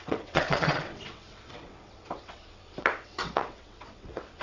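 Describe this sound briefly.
Irregular sharp clicks and knocks.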